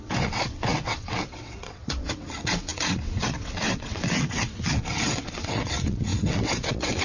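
A spatula scraping and chipping thick ice off a car's glass in rapid, uneven strokes, the ice breaking away in chunks.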